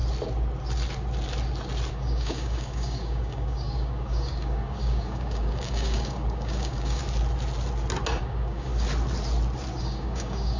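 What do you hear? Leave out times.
Plastic wrap film and bagged bars rustling as they are handled.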